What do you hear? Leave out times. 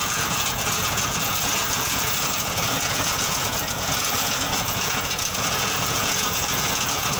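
Captain mini tractor's diesel engine running steadily under load while its PTO-driven side-shift rotavator churns the soil.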